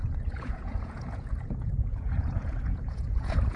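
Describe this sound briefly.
Wind on the microphone as a steady low rumble.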